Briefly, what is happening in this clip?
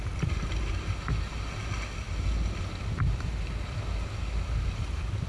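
ATV engines idling at a distance, a low steady rumble mixed with wind on the microphone, with a few faint clicks.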